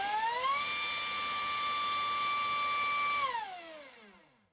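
Brushless 3900kv inrunner motor spinning an APC 4.5x4 propeller on a thrust stand, with a whine rising as the throttle opens and a loud rush of propeller wash. The motor holds full throttle for about two and a half seconds, then spools down and stops about four and a half seconds in.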